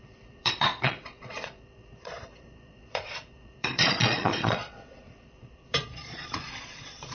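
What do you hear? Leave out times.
Metal spoon clinking and scraping against a stainless steel pot while stirring a dry mix of ground nuts, sesame seeds and powder.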